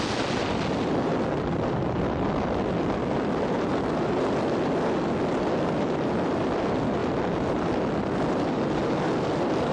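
Gale-force wind buffeting the microphone: a loud, steady rushing roar.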